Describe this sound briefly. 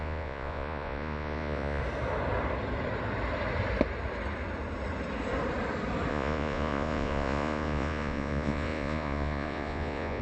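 Boeing 737 airliner jet engines.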